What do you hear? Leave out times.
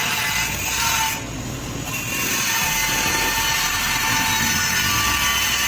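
A power tool running on sheet metal in long passes.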